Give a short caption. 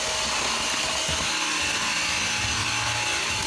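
G-Tech AirRam 2 cordless upright vacuum running steadily, with a constant high whine, as it is pushed across the floor; a few light knocks.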